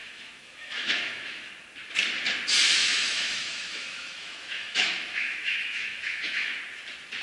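Padel rally: a string of sharp hits as the ball is struck by the rackets and bounces off the court and glass walls, each with an echoing tail in a large hall, the loudest hit near the end. A longer rushing noise comes about two and a half seconds in.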